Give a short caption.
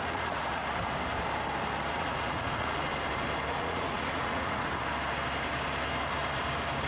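Heavy lugger truck's diesel engine idling steadily.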